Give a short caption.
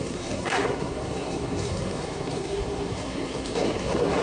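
A steady rush from a gas burner's flame under a frying pan, with sharp metallic clinks of the pan.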